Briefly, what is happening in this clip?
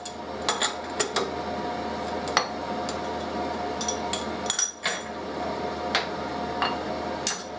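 Metal tools and parts clinking and knocking as they are handled and set down on a steel machine table.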